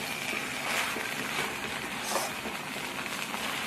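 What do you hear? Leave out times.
Boiled kidney beans and fried masala sizzling in a pan as they are stirred together, with a steady hiss and occasional scrapes and clicks of the metal spoon against the pan.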